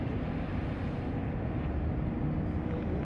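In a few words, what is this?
fountain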